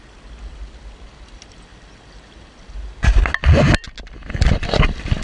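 A faint steady low rumble, then from about three seconds in a run of loud, irregular knocks and rubbing noises close to the microphone, with a short pause around the fourth second.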